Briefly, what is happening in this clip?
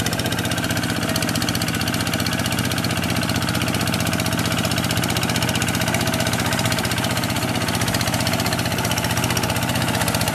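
Two-wheel hand tractor (rice-paddy power tiller) with its single-cylinder diesel engine running steadily under load as it ploughs a flooded paddy.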